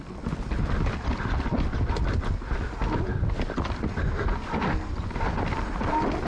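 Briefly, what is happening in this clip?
Mountain bike riding down a dirt trail: tyres rumbling over the ground, with constant rattling and quick knocks from the bike.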